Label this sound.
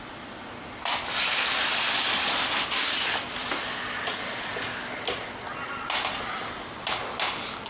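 rustling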